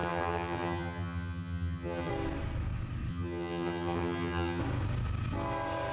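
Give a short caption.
Union Pacific diesel locomotive's air horn sounding a chord in separate blasts, long ones and a short one, the pattern for a grade crossing, over the low rumble of the approaching train's engine and wheels.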